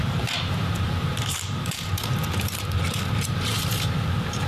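Scattered light clicks and handling noises as a laptop speaker's thin wire and small plastic connector are unplugged and handled, over a steady low electrical hum.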